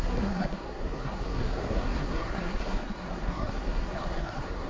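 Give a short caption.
BMW M2's turbocharged straight-six being driven on the road, its engine note rising and stepping with throttle and gear changes over steady tyre and wind noise.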